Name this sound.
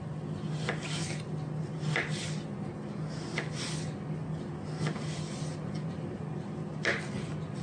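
kitchen utensils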